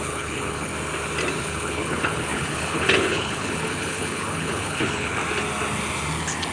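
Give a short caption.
A steady engine hum.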